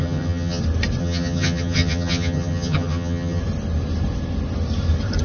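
Food being cut with a utensil: scattered light scrapes and taps over a steady low hum.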